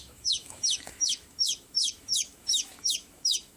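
Baby chick peeping: a steady run of high, short peeps that fall in pitch, about three a second.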